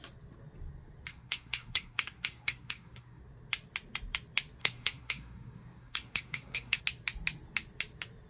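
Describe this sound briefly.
Two paintbrushes tapped together to flick watercolour spatter onto the paper.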